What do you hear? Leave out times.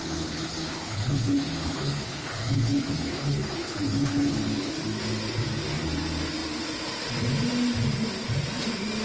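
A ground fountain firework spraying sparks with a steady hissing rush. Under it runs a low droning tone that shifts up and down in pitch.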